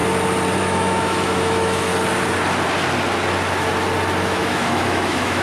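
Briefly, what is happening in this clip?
Large engine-driven wood chipper running, its engine belt-driving the cutter: a loud, steady drone with several steady whining tones that shift a few times.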